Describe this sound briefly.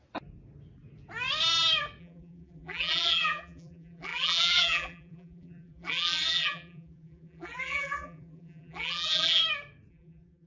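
A cat meowing over and over.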